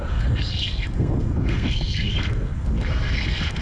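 Spinning reel working against a hooked fish in three short bursts of high, chirping buzz, over heavy wind rumble on the microphone.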